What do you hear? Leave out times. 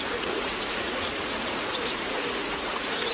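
Steady rain with rolling thunder.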